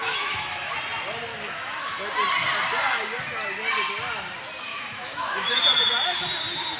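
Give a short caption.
A volleyball rally in a large indoor gym: ball contacts and thuds on the court, under steady calling and chatter from players and spectators.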